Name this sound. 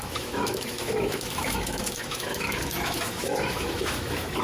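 calf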